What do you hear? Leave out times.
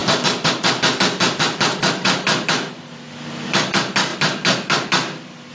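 Hammer tapping a bushing into the bore of a cast-iron truck gearbox lever held in a vise.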